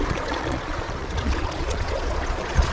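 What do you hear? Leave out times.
Flowing creek water rushing over a shallow riffle.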